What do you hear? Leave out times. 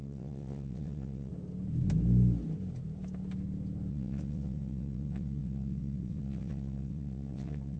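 2003 Honda Accord coupe's 3.0-litre V6 idling through an OBX catback exhaust with the resonator and muffler deleted, heard from inside the cabin as a steady low drone.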